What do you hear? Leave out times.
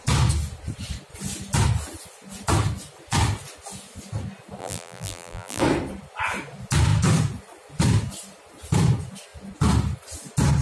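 Basketball dribbled on a paved floor.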